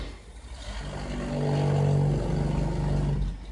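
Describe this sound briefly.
Electric furnace lining vibrator running, a steady motor hum with a low rumble as it compacts dry refractory ramming mass in the furnace lining former.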